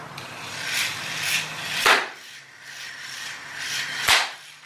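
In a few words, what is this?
finger snap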